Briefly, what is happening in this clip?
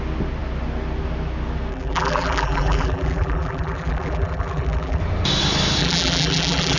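Wood-Mizer LT15 Wide bandsaw mill's engine running steadily.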